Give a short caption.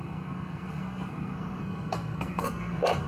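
A metal spoon knocking against clear plastic food tubs.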